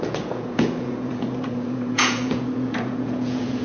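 An interior door being opened: a few light clicks and knocks, with one brief, louder swishing scrape about two seconds in, over a steady low hum.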